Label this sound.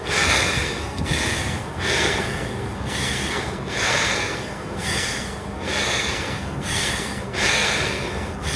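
breathing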